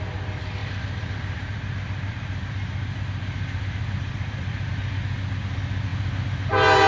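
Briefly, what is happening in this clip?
Approaching CSX diesel freight train: a steady low locomotive rumble that slowly grows louder.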